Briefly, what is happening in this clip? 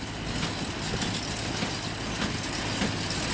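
Engine on the horse-drawn forecart running steadily to drive a Case International inline small-square baler, with a constant low hum and the baler's mechanical clatter over it.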